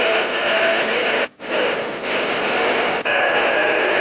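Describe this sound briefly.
A film teaser's soundtrack playing.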